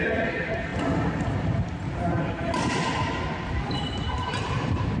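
Badminton racket hitting a shuttlecock: two sharp cracks about three seconds apart, each ringing briefly in a large hall, with lighter knocks of footwork on the court in between.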